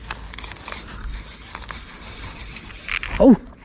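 Low, steady microphone rumble with a few faint clicks, then a man's short spoken "ja, nou" near the end, the loudest sound.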